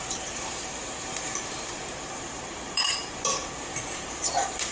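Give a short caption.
A utensil scraping and clinking against a ceramic bowl as food is scraped out into a stainless steel pan, in irregular taps.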